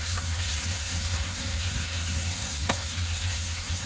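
Chicken pieces sizzling in hot oil and garlic in a frying pan, as a steady hiss over a constant low hum, with one light click about three seconds in.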